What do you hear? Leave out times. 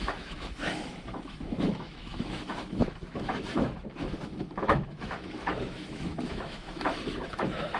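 Irregular knocks, scrapes and rustles of someone climbing a wooden rope-lashed ladder with a camera in hand.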